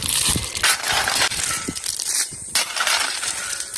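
Steel shovel scraping into a pile of coarse gravel and the stones rattling as they are scooped and thrown, in several strokes with a short lull about two and a half seconds in.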